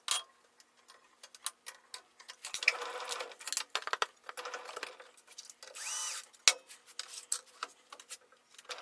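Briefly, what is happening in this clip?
A rapid string of metal clicks, knocks and rattles from setting up a table saw: the arbor nut is tightened on a wobble wheel dado blade, and the throat plate and fence are put in place.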